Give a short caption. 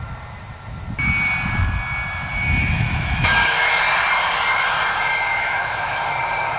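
Jet fighter's turbojet engine whining steadily as the aircraft moves along the runway.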